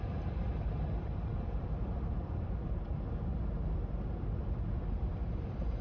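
Steady low road rumble from inside a car travelling at highway speed.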